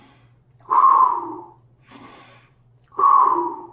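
A man taking slow deep breaths close to the microphone: two loud exhalations about two seconds apart, each preceded by a faint inhalation.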